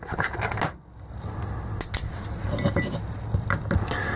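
Small hand-tool handling: a loud sharp click as a screwdriver bit is taken from a plastic bit case, then scattered light clicks and taps of a small screwdriver working at screws inside a plastic LED bulb housing.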